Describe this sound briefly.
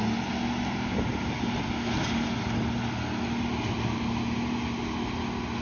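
Heavy diesel engines of excavators and dump trucks running.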